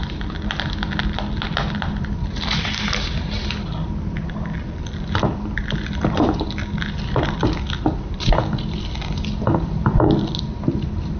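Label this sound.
cake scraper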